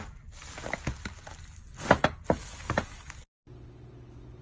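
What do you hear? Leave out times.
Hands playing with slime.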